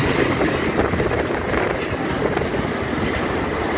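Steady low rumble of double-stack container well cars rolling past on the rails.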